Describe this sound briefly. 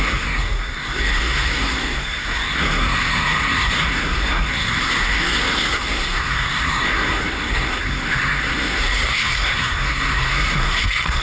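Snowboard sliding and scraping over groomed snow.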